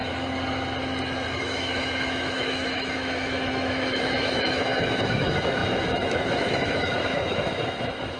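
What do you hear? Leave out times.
An MBTA diesel commuter train passing close at speed.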